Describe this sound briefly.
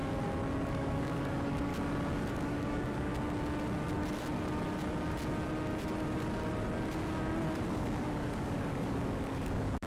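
Kawasaki Z900's inline-four engine pulling hard at high speed.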